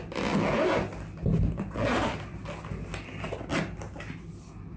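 Zipper of a DJI Osmo hard-shell carrying case being pulled open along its edge, in scraping stretches, with a sharp thump about one and a half seconds in and quieter handling of the case after.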